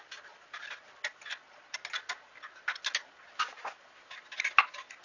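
Hand tools clicking and clinking on metal as a fuel pump is bolted onto the engine block. The sharp clicks come irregularly, a few in quick clusters, and the loudest falls about four and a half seconds in.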